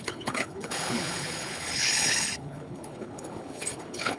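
A hand-held tool scraping over a rough cement-plastered wall, first in a run of short strokes, then one longer, louder scrape that stops about two and a half seconds in.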